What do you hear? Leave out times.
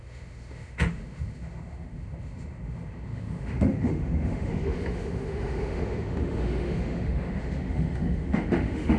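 Keio Line electric commuter train running on the rails.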